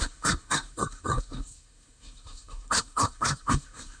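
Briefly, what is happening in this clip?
The edge of a poker chip scratching the latex coating off a paper scratch-off lottery ticket.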